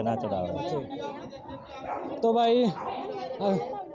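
People talking: a man's voice over the chatter of a crowd, loudest about two and a half seconds in.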